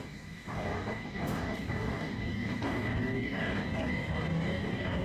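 A JR East 701 series electric train heard from inside the car as it starts off from a standstill. A steady high hum and a few clunks are followed, from about two-thirds of the way in, by the drive whine rising in pitch as the train gathers speed.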